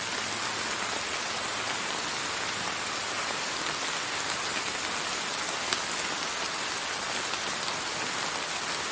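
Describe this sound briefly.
Steady rain falling on wet paving stones and garden plants, an even hiss with no let-up.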